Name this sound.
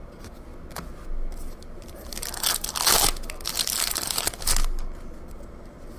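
card pack wrapper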